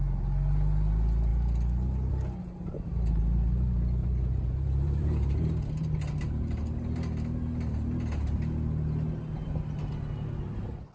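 Nissan GQ Patrol 4WD engine running under load as the vehicle drives slowly over a rutted sandy track, heard close from the cab. The engine note eases off briefly about two and a half seconds in and then pulls again, with scattered knocks and rattles in the middle. It cuts off sharply near the end.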